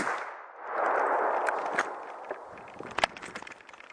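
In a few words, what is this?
shotgun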